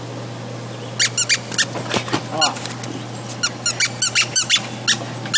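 Rubber squeaky dog toy being squeezed by hand over and over: short, high squeaks in quick runs, starting about a second in.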